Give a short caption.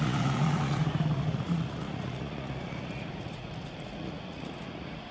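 Boeing 787 jet engines running at approach power as the airliner comes in to land.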